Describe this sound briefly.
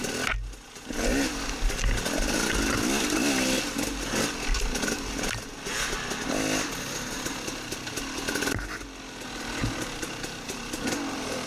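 Off-road dirt bike engine revving up and down over and over as it is ridden along a woods trail. Several sharp knocks cut through the engine sound.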